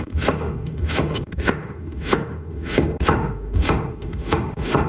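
Cleaver chopping peeled garlic cloves on a wooden cutting board: light, sharp knocks of the blade on the board, about two a second.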